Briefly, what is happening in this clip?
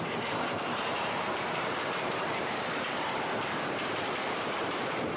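Motorcycle engines running, a steady, dense mechanical noise that does not rise or fall.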